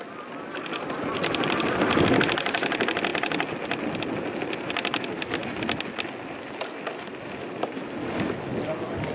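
A fast, even run of clacks, about ten a second, that swells for a couple of seconds and fades, then gives way to scattered clicks over a faint outdoor hum.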